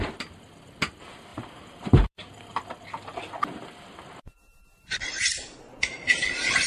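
Handling sounds of gear being got ready: scattered light clicks and knocks, then two stretches of scratchy rubbing and rustling of clothing as boots are pulled on.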